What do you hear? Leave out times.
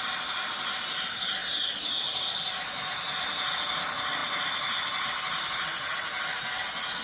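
H0 model trains running on the layout.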